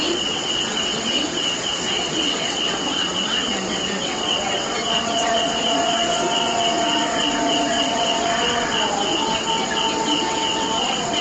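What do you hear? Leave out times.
A cricket chirping in a fast, even, unbroken pulse, over the faint steady hiss of an aquarium waterfall.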